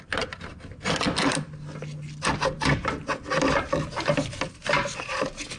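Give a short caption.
Hands working a speedometer cable through the firewall: irregular clicks, knocks and scraping of the cable housing, rubber grommet and plastic fittings.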